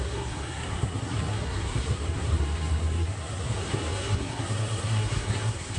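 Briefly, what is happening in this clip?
Steady low drone of a jeepney's diesel engine and road noise, heard from inside the passenger cabin.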